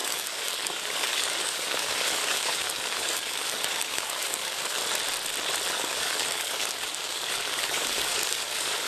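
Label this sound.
frying oil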